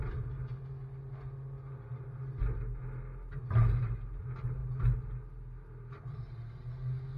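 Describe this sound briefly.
Tow truck's engine running with a steady low rumble while the truck backs up slowly.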